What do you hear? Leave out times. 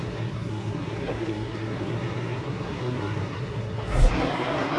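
Semi truck driving, heard from inside the cab: steady engine and road noise.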